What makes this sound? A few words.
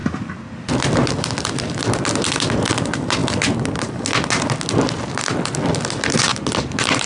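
wood fire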